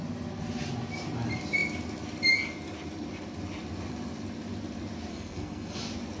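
Corded electric hair clipper running with a steady buzz while it cuts hair. A few short high squeaks come between about a half and two seconds in, the last of them the loudest moment.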